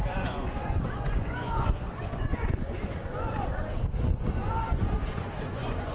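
Indistinct voices of players and onlookers calling out on an outdoor basketball court, over a steady low rumble.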